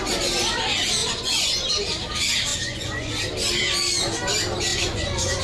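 Many caged birds chattering at once: dense, overlapping high-pitched chirps and squawks.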